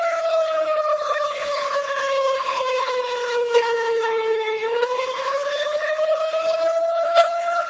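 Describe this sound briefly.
Rotating outdoor tornado warning siren sounding a wail during a tornado drill. The pitch climbs quickly, holds.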